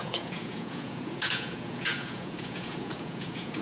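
A few short clicks and crackles of hands pressing tape and a small sensor module onto a hard tiled floor, the loudest about one and a half seconds in.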